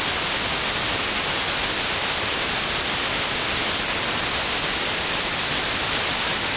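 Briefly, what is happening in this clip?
Television static: a steady, even hiss of white noise, brightest in the treble.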